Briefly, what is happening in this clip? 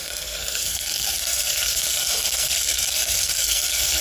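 Freshly added chopped onions sizzling in hot mustard oil in a pressure cooker, an even frying hiss that builds slowly.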